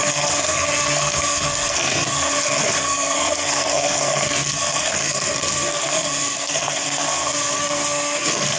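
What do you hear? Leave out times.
Electric hand mixer running steadily, its beaters creaming butter and sugar in a plastic bowl.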